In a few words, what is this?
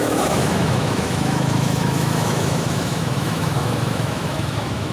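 vehicle engine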